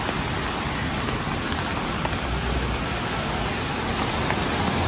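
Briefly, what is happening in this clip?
Steady rain falling in a city street, an even hiss with a few sharp drop ticks and a low rumble underneath.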